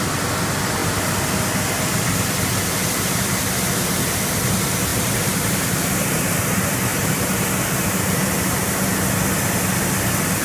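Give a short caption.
Coffee mill processing machinery running: a steady rushing rattle of green coffee beans streaming across vibrating tables and screens, with a steady low motor hum underneath.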